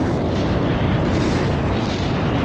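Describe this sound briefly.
Wind buffeting the microphone and a snowboard's edges scraping and hissing over groomed snow during a run.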